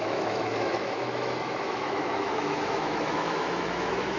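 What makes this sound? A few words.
vehicle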